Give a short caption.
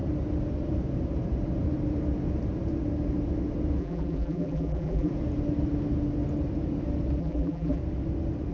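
Inside a truck cab at highway speed: a steady engine and road drone with a constant hum.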